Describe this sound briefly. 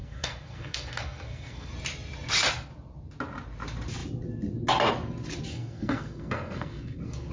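Handheld power drill with a half-inch bit enlarging pilot holes in a metal differential mounting bracket. A few handling knocks and clicks come first.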